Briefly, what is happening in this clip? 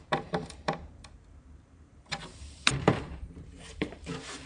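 Flat-pack kitchen cabinet being assembled by hand: laminated panels knocked and set down, metal fittings rattling, and a screwdriver turning connector bolts into the panels. Irregular clicks and knocks.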